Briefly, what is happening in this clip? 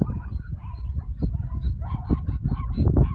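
Herd of plains zebras calling over one another: many short, repeated barking calls that rise and fall in pitch, coming thick and fast, over a steady low rumble.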